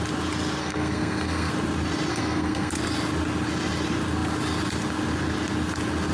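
Steady low mechanical hum of a running kitchen appliance, with a few faint clicks and crinkles from a plastic bag as batter is poured into it.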